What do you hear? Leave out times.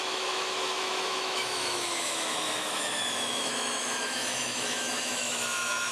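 Portable table saw starting up and ripping a rough-sawn sawmill pine board lengthwise, truing it to width. The motor whine sags and wavers under load through the long cut.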